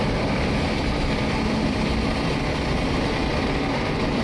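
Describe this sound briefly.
Scania N94UD double-decker bus's 9-litre five-cylinder diesel running steadily, heard from inside the lower deck with a low engine drone and cabin rumble.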